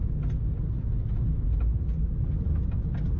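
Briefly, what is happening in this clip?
Car driving along a gravel rally stage road: a steady low rumble of tyre and road noise, with frequent short sharp ticks and knocks.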